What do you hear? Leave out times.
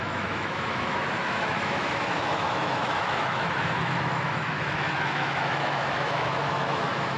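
Cars driving past on a road, tyre and engine noise swelling and fading as each goes by.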